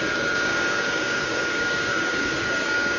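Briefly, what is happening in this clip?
Wahl hair clipper running with a steady buzz as it is worked through short hair at the side of the head, blending out a fade line.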